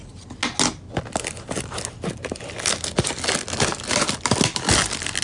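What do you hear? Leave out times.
Clear plastic shrink-wrap being torn and peeled off a cardboard trading-card box, in irregular crinkling and crackling bursts.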